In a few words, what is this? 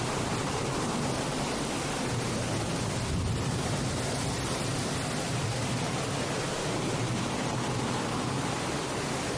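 rain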